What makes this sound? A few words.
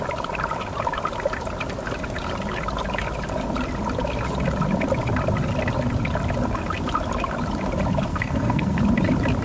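river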